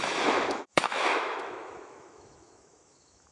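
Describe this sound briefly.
A Webley Mk VI revolver with a shaved cylinder firing a .45 Auto Rim handload.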